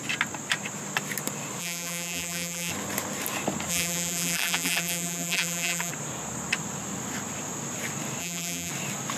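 A handful of short, sharp metallic clicks and taps from a long screwdriver working the screws out of a shop vac motor's housing. The loudest comes about four seconds in.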